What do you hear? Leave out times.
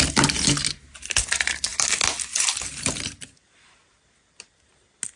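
Dried plaster clay crackling and crumbling in the hands.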